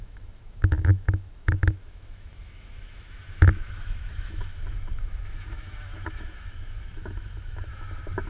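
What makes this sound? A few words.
drone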